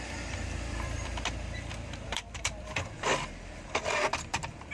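Plastic clicks and knocks of a car dashboard's AC/heater switch and its wiring connector being fitted and pushed into the panel, the sharpest snap about two and a half seconds in, over a low rumble in the first half.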